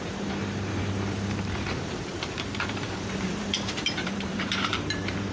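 Grey clay roof tiles clinking and tapping against each other as they are handled and set into mortar, a run of sharp clinks in the second half, over a steady low machine hum.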